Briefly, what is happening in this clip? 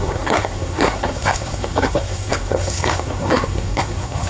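Close-up eating sounds: fingers mixing rice into thick kadhi curry, with chewing and a string of small wet clicks.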